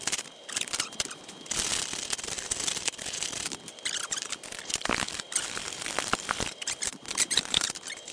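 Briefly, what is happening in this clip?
Thin aluminium sheet-metal airbox being handled and fitted by hand over engine cylinders: rattling, scraping and clicking of the metal.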